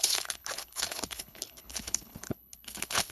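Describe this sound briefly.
Foil wrapper of a Panini Prizm football trading-card pack crinkling and tearing as it is handled and ripped open, on and off with short pauses.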